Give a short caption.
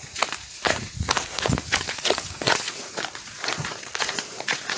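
Footsteps and rustling through grass and undergrowth, with many irregular sharp snaps and clicks.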